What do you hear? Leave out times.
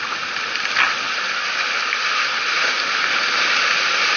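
Sea waves washing over a rocky shoreline: a steady hiss of foaming water, with several surges of crackling splash as waves break on the rocks.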